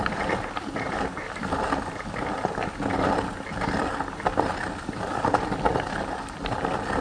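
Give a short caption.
Hand-cranked meat grinder being turned steadily, its auger forcing marshmallows through the cutting plate, with a continuous run of small irregular clicks and creaks from the turning mechanism.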